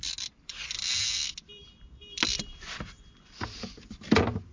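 Knocks and clatter of handling in a metal boat, with short bursts of hiss early on and a loud low thump about four and a half seconds in.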